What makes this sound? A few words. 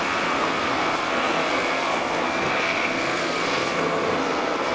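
diesel locomotive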